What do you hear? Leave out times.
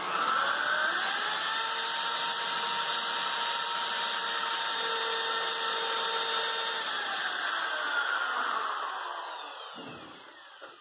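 Corded electric drill boring a 2.5 mm pilot hole into the MDF panel of a cabinet box.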